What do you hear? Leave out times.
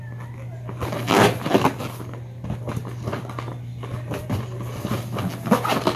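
A capuchin monkey playing with rubber balloons: scattered short handling and squeaking sounds from the balloons and the monkey.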